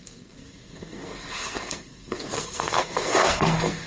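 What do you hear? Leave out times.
Foam packaging and a cardboard box handled by hand: scattered rustles, crinkles and soft knocks with quiet gaps.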